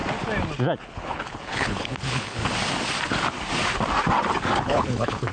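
Hurried movement along a trench: rustling and scuffing of gear, brush and footsteps close to the microphone, with scattered irregular knocks. A man's voice is heard briefly in the first second.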